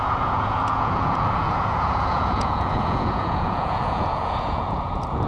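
Coaches of a steam-hauled excursion train rolling past on the rails and drawing away, the noise easing a little near the end, with wind on the microphone.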